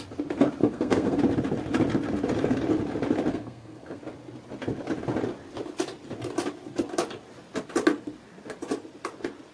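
Plastic nut and washer being turned by hand on the threaded outlet of a PVC cistern's siphon, plastic scraping and rattling on plastic. A dense stretch of scraping runs for about three seconds, then gives way to scattered clicks and short scrapes.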